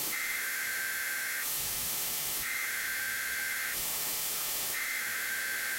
This Sound I Create This In Audacity
hi
Radio, Noise, Sound, Static, Hurricane, Warning